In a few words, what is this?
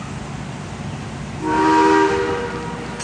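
steam whistle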